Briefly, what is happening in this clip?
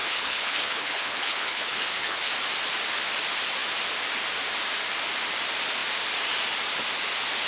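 Small waterfall cascading down a rock face: a steady, even rush of falling water.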